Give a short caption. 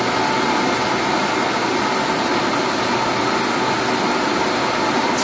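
Flatmaster drum sander running steadily, a loud machine hum with a faint steady whine.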